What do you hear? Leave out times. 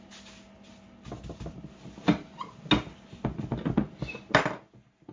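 Metal tortilla press being closed on a ball of masa.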